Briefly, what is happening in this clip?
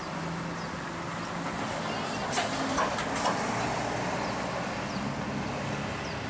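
Buses and cars driving past on a road.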